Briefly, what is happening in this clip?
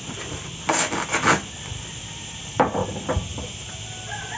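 Woven plastic sack rustling and scraping in short bursts as its mouth is stitched shut with twine, the cord pulled through the weave.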